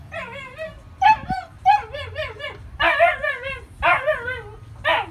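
A dog whining and yelping in a series of short, high cries, roughly one a second, each wavering up and down in pitch.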